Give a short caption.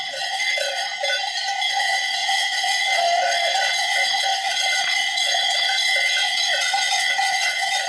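Many livestock bells on a herd of goats and cows clanging continuously as the animals walk, a dense jangle of overlapping rings.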